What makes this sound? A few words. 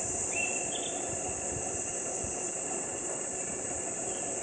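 cicada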